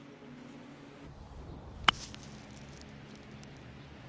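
A golf wedge striking the ball on a chip shot: one sharp click about two seconds in, over a faint steady low hum.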